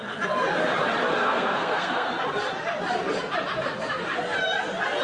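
A room full of people laughing.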